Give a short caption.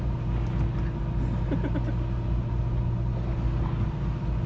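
A fishing boat's engine running steadily: an even, low hum made of a few steady tones, with faint clicks now and then.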